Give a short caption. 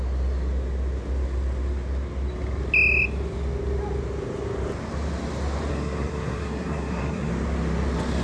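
Road traffic on a narrow street: motor vehicle engines running close by.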